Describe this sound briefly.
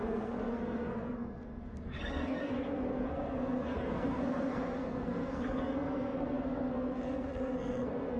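A motorboat's engine running steadily over a low rumble, its pitch shifting several times.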